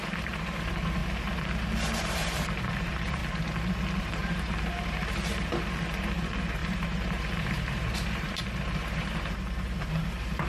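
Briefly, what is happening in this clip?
Spicy braising sauce bubbling and sizzling in a frying pan on a gas stove, a steady crackling simmer over a low hum.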